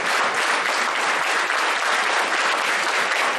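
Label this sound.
crowd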